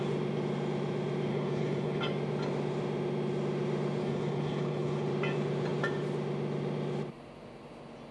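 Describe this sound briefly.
Metal clinks and knocks of a spanner on the chain-tightener bolt's lock nuts as they are loosened.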